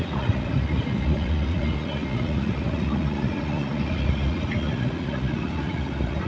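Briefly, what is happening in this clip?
Heavy diesel construction machinery running steadily with a low engine rumble.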